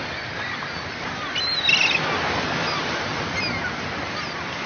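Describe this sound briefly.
Sea surf washing steadily against a breakwater, with a few short bird calls now and then.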